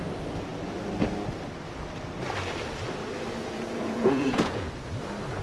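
Motorboat engines running over churning water and surf, with a few sharp slaps about half a second in and again past the middle. Near the end a jet ski's engine pitch swings up and down repeatedly as it carves tight turns.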